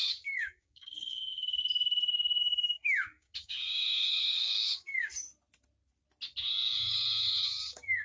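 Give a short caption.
Common ioras calling at each other in a contest of voices.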